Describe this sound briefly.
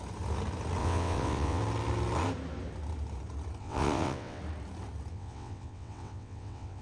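A monster truck engine running hard and revving, its pitch rising and falling repeatedly.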